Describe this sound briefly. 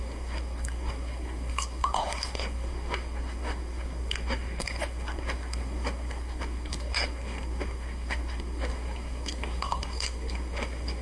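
Close-miked eating: soft chewing and mouth smacks, with a handful of sharp clicks as a metal spoon taps and scrapes a small cup. Under it runs a steady low hum.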